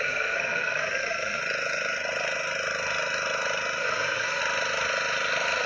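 A motor running at a steady speed: an even, unchanging hum made of several steady tones.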